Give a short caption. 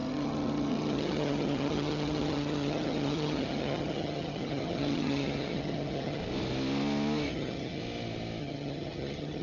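Off-road motorcycle engine heard up close on board, revving up and falling back again and again as the throttle is opened and closed over rough ground, each burst a rising whine.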